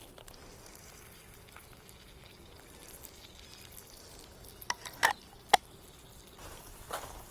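Steak frying in butter in a cast iron skillet over a wood fire, a faint steady sizzle. A few sharp clicks come about four and a half to five and a half seconds in.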